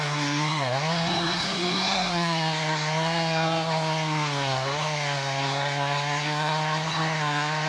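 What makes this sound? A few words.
chainsaw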